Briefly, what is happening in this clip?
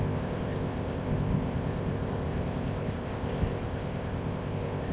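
Steady low rumbling background noise with no clear strokes or rhythm.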